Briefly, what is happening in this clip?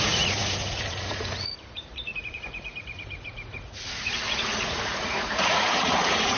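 Rice being washed in a large aluminium pot: water pouring and splashing in several loud spells, swishing as the grains are rubbed by hand, and the starchy rinse water poured off onto the ground. Birds chirp in the quieter pauses.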